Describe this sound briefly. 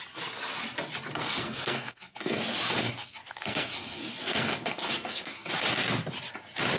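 Klein Tools fish tape being reeled by hand into its plastic reel, drawing a wire back through a hole in a plastic kayak hull: irregular scraping and clicking as the tape feeds in.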